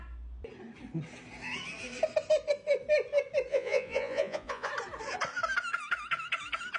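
A person giggling in long runs of quick, high-pitched laughs. It opens with the tail of a short cat meow.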